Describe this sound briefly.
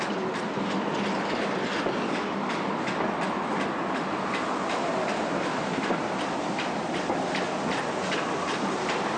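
Passenger carriages of a steam-hauled train running along the line, wheels clicking rapidly over the rail joints over a steady rumble.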